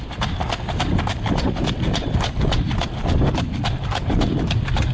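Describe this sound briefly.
Trotting horse's hooves on a gravel road, clip-clopping in a quick, even rhythm as it jogs in harness pulling a jog cart, over a steady low rumble.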